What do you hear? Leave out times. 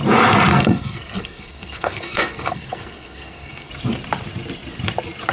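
Hands handling a Canon compact camera and its packaging: two stretches of rustling from the plastic bag and box, with scattered sharp clicks and taps from the camera and its wrist strap.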